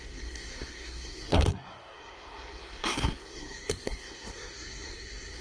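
Bumps and knocks from the recording phone being handled and set in place: one heavy thump just under one and a half seconds in, then a few lighter knocks about a second later, over a steady background hum.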